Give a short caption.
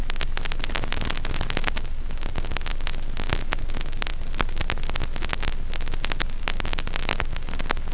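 Vinyl record surface noise from a blank stretch of groove: steady hiss with many irregular crackles and pops, over a low hum.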